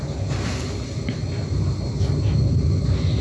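Soft, uneven handling noise of fingers tying wool yarn and nylon fishing line around a fishing hook, with a few faint small ticks.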